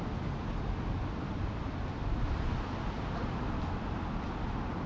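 Steady city street ambience of traffic on a wet road: a constant low rumble with a noisy hiss, with no single vehicle or event standing out.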